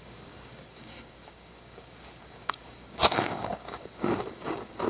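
A person biting into a crisp cookie about three seconds in and then chewing it, with loud, irregular crunches every few tenths of a second.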